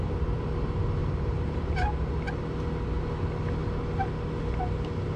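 A few short, sharp clinks and squeaks, about two seconds in and again near the end, as a workpiece is fastened to the drill press table with clamps, over a steady background hum.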